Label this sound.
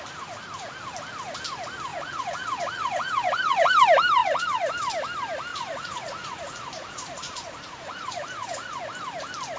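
siren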